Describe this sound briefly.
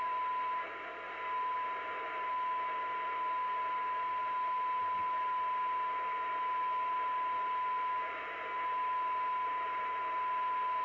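Audioline PT340 CB radio's loudspeaker giving a steady test tone from a signal generator over receiver hiss, the weak, backed-off test signal used while its receive coils are aligned for sensitivity.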